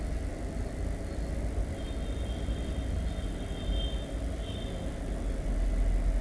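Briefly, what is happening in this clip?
Steady low background rumble and hiss.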